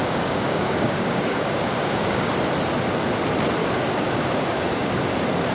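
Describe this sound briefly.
Godavari river in flood: swollen floodwater rushing as a loud, steady wash of water.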